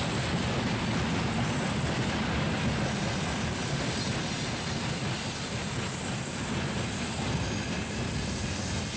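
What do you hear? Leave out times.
Freight wagons of a passing train rolling by: a steady rumble and clatter of their wheels on the rails.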